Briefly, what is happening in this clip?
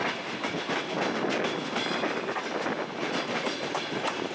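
Wheels of a suburban train clicking over rail joints and points, with steady running noise, heard from inside the carriage.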